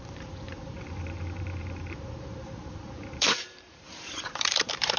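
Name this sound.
air rifle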